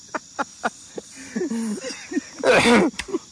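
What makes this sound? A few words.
laughter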